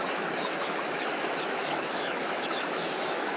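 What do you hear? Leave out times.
Steady rushing of river water, even and unbroken.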